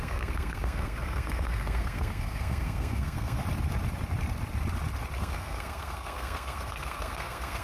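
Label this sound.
rumble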